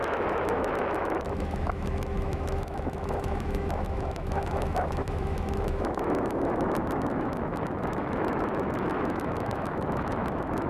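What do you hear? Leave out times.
Wind buffeting the microphones on the open deck of a moving car ferry, over the ferry's engine.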